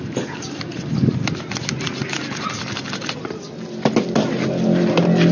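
Light clicks and clatter of small parts being handled by hand, sharpest in a quick cluster about four seconds in. After that a steady low hum sets in and holds.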